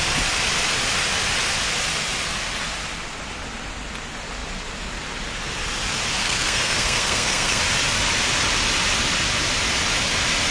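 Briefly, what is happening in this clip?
Water from a dam's open sluice valve jetting out and crashing into the river below: a steady, dense rush of noise.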